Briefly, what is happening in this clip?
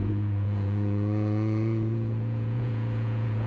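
Car Make Corn's V-III dual-tip exhaust on a 1990 Mazda Miata's 1.6 L four-cylinder, heard at the tailpipes while driving.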